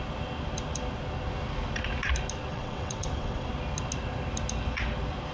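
Light clicks of a computer mouse and keyboard, a dozen or so at irregular intervals, some in quick pairs, over a faint steady hum.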